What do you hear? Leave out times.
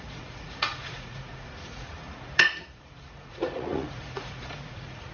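Scattered clinks and knocks of dishes and a stainless steel roasting pan being handled on a wooden table.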